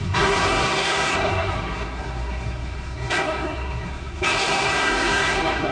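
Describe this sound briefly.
Air horn of an approaching ex-Santa Fe GP60M diesel locomotive leading a freight train, sounding a series of blasts, mostly long with a couple of short ones.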